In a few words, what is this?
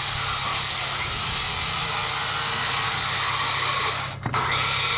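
circular saw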